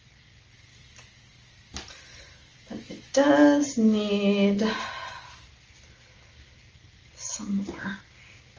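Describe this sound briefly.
A woman's voice making a wordless two-part hum.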